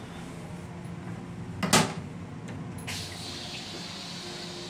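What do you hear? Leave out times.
Running noise of an M7 electric railcar heard inside its small restroom: a steady rumble and hum.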